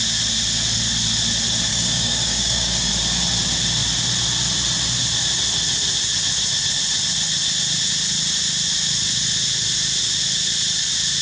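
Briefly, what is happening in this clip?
Steady, unbroken insect chorus: a continuous high drone of many insects calling together.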